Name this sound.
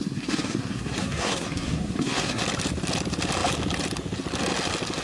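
engine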